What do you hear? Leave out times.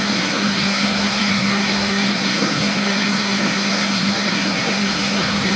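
McLipha heating blender's motor blending a jug of orange soup.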